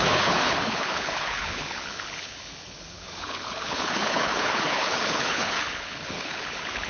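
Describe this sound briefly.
Small sea waves washing up over a sand-and-pebble beach and draining back.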